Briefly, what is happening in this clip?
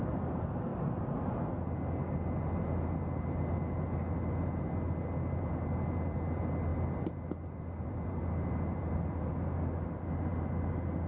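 Steady cabin drone of a Boeing 737-900ER airliner in flight: a constant rush of airflow with a deep engine hum and a faint thin whine.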